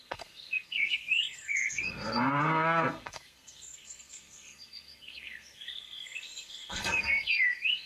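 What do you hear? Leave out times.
Birds chirping.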